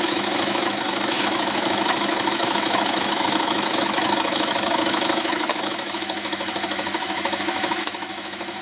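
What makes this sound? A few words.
milling machine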